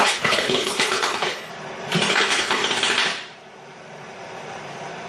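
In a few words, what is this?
MIG welder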